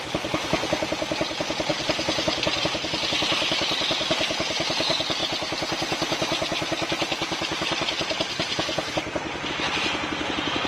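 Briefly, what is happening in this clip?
Engine of a homemade circular saw rig running steadily, with a fast even pulse.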